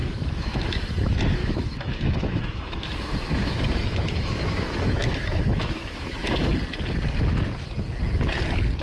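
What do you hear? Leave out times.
Transition TR11 downhill mountain bike ridden fast down a dirt singletrack: wind rushing over the camera microphone and tyres rolling on dirt, with frequent knocks and rattles from the bike as it hits bumps.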